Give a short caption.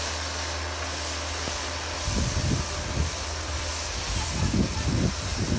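Bobcat skid-steer loader's engine running steadily while clearing snow.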